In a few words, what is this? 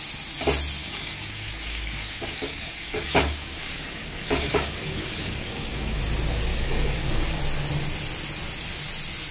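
frying food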